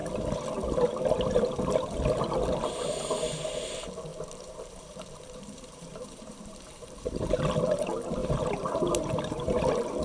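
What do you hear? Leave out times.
Scuba diver breathing through a regulator underwater.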